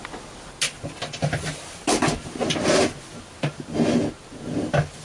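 Handling noise on a metal telescope focuser: a few sharp clicks and knocks, the loudest about one and a half seconds in, with short rubbing and scraping sounds between them.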